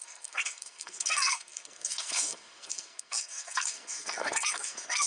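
A dog whining in short yips that fall in pitch, about eight times, with light clicks in between.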